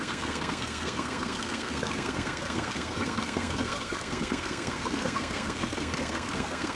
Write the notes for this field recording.
drain of a water basin, the city, the country & me: october 2, 2010